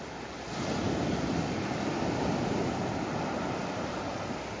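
Sea waves breaking and washing onto a sandy shore. The surf grows louder a little under a second in, then stays steady.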